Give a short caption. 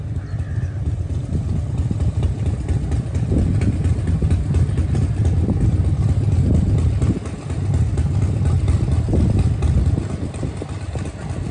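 Wind buffeting the phone's microphone as a low rumble that gusts up and down, with a few short thumps.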